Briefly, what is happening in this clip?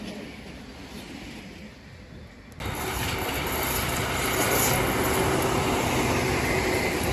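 Electric freight locomotive approaching.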